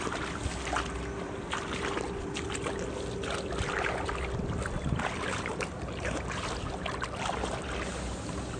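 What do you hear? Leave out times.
Shallow muddy water splashing and sloshing in irregular bursts as hands churn and scoop through it.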